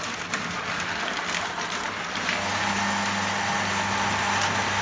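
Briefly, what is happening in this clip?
Lionel O gauge toy train running on three-rail tinplate track, a steady rattle of wheels with scattered clicks over the rail joints.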